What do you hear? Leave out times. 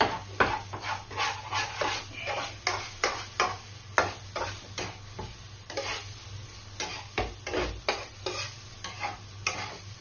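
Metal slotted spatula scraping and tapping against a non-stick frying pan while scrambling eggs, in irregular strokes, over a steady sizzle of frying. A steady low hum runs underneath.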